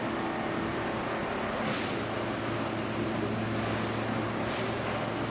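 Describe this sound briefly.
Heavy machinery running steadily with a constant low engine drone.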